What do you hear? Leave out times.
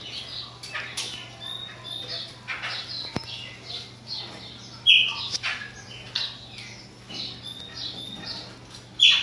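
Chopi blackbirds (pássaros-pretos) calling.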